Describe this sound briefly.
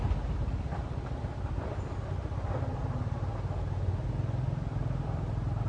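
A motor vehicle passing by.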